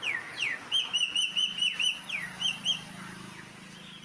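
A bird calling: a few quick downward-sweeping whistles, then a rapid string of short, repeated chirps for about two seconds.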